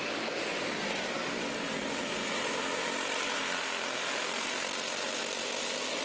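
A pack of racing karts with Briggs & Stratton Animal single-cylinder four-stroke engines running hard at racing speed as they pass, a steady dense engine drone with no let-up.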